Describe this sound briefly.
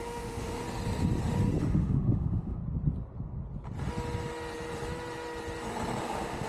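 Electric Husqvarna chainsaw running with a steady whine as it cuts small tree trunks near the ground.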